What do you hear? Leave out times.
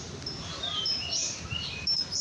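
Oriental magpie-robin singing.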